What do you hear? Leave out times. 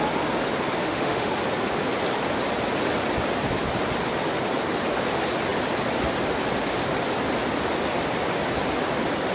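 Steady, unbroken rush of flowing water.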